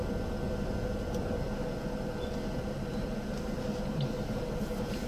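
Steady hum of an idling vehicle engine, with a constant drone and a small bump about three-quarters of the way in.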